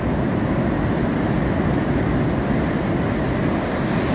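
Steady rumble of surf breaking and washing up a sandy beach, mixed with wind buffeting the microphone.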